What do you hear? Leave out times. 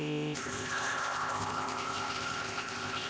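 Wood surface planer (jointer) running with a steady hum.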